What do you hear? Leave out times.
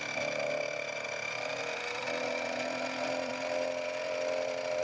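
Milling machine running steadily with a ball nose end mill cutting the metal sight block.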